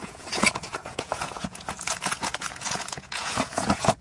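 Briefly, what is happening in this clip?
Plastic shrink wrap being torn and crumpled off a trading-card box.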